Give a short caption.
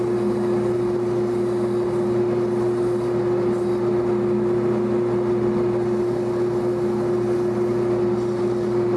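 JET belt and disc sander running with a loud, steady hum while a balsa wood dragster body is pressed against the sanding belt.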